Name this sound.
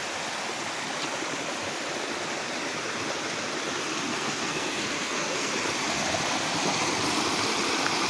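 waterfall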